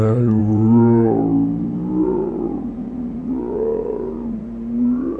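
A man's voice stretched into a deep, slowed-down drone, speech imitated in slow motion. One long held note sinks slowly in pitch for about two seconds, then breaks into weaker, wavering sounds.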